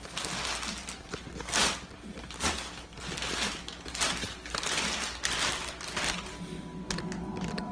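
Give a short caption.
Thin plastic bags crinkling and rustling in a string of irregular bursts as hands untie and pull them open.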